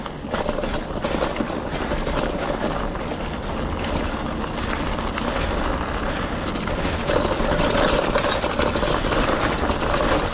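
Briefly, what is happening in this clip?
Mountain bike rolling along a dirt trail: a steady rush of tyre and wind noise, with scattered clicks and rattles from the bike over rough ground.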